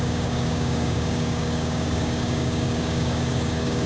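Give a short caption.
Single-engine light aircraft's piston engine and propeller droning steadily in level cruise, heard from inside the cabin over a constant rush of air noise.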